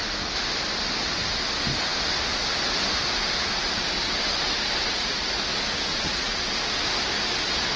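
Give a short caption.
Steady rushing wash of the sea along the side of a moving cruise ship, heard from a cabin balcony, with a few soft low bumps.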